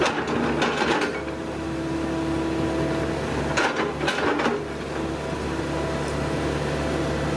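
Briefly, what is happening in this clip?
Hydraulic excavator running steadily at work.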